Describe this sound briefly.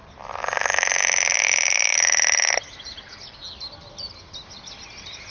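European green frogs (water frogs) calling.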